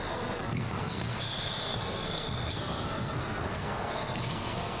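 Basketball dribbling on a hardwood gym floor during a game, with players' voices in the background.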